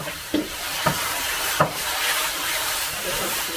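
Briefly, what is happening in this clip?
Pig fat frying in a very hot wok as it is rendered.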